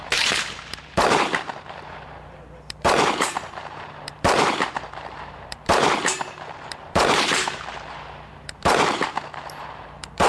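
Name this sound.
handgun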